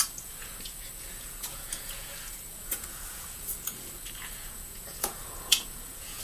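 Several faint, sharp clicks and taps at irregular intervals from a person signing, over a steady low hum: the hands meeting and the mouth moving.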